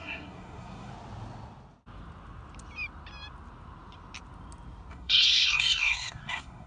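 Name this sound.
cat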